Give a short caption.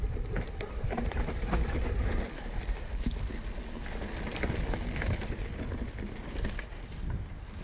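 Orange P7 steel hardtail mountain bike ridden down a rough dirt forest singletrack, heard through a camera mounted on the rider: a continuous rumble of tyres over roots and ruts, with the bike knocking and rattling at each bump.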